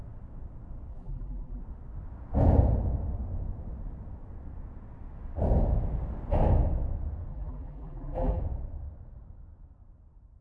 Normandie, France - Pont de Normandie
The Normandie bridge, recorded inside the bridge. This is an extreme environment, with an exacerbated violence. A lot of trucks are driving fast, doing huge impacts on the bridge structure. This bridge is very big and an interesting place to record.
21 July